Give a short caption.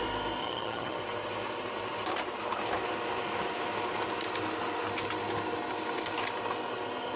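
Brother printer running a print job.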